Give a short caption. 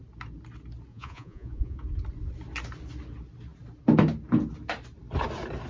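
Clear plastic packaging bags rustling and crinkling in several bursts as parts are unwrapped, with light clicks and a few knocks of hard parts being handled.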